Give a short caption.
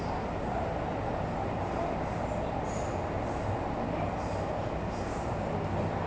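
Metro-Cammell M-Train electric multiple unit heard from inside a car while running between stations: a steady loud rumble of wheels on rail.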